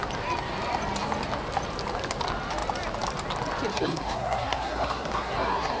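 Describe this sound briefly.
Hooves of many horses clip-clopping at a walk on brick pavement, a dense, irregular patter of clicks, with people's voices in the crowd around.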